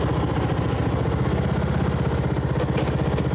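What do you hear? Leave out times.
Craftsman riding lawn mower's engine running steadily as the mower drives along, loud and close.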